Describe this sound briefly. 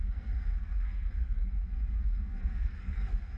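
Strong, gusty wind buffeting the microphone over the low rumble of a velomobile's tyres rolling on the road.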